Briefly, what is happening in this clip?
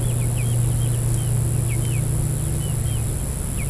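Birds chirping over and over in short calls, over a steady high-pitched drone and a low steady hum.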